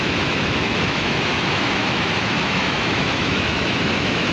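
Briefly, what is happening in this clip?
Fast, muddy river floodwater rushing in one steady, loud wash of noise.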